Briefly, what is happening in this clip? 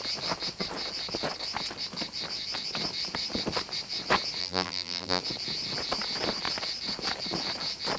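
A steady, high-pitched chorus of insects chirring throughout.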